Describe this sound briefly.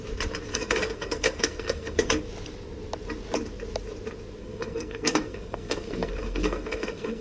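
Irregular light clicks and taps of hands handling wiring and connectors while a diesel heater's power supply is reconnected, over a faint steady hum.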